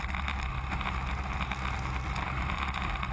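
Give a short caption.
Racing go-kart engine running hard, recorded from a camera mounted on the kart, its pitch rising and falling with the throttle through the corners.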